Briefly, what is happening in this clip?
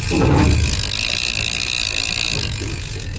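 Boat's outboard motor running steadily under wind and water noise.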